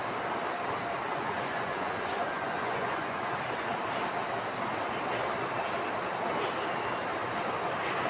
224台灣新北市瑞芳區大埔路錢龍新城 - Taiwan Whistling Thrush
Place:
Ruifang, a place surrounded by natural environment.
Recording:
Taiwan Whistling Thrush's sound mainly.
Situation:
Early at morning, before sunrise.
Techniques:
Realme narzo 50A